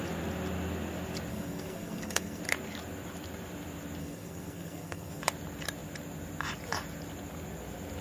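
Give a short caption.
A cat chewing dry kibble: irregular crisp crunches and clicks as it bites the pellets, over a steady low hum.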